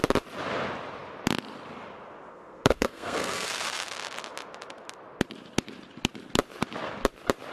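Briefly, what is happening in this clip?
A 70-shot, 25 mm consumer fireworks battery (cake) firing shot after shot.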